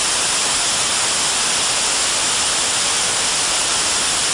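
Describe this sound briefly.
Analog television static: a loud, steady hiss of white noise from a set receiving no signal after the station has gone off the air. It starts abruptly and holds even, brightest in the upper range.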